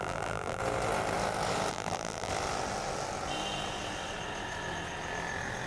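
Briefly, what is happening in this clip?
Road traffic ambience fading in from silence: a steady wash of passing vehicles.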